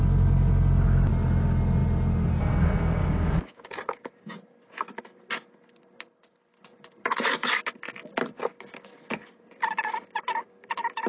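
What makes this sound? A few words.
vehicle engine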